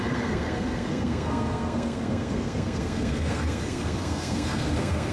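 Shinkansen 923-type Doctor Yellow inspection train pulling away from the platform at low speed. The cars roll past with a steady low rumble and a faint hum that grows a little louder near the end.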